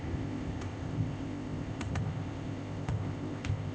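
About six short, sharp computer mouse clicks, spread unevenly over a few seconds, over a steady low hum.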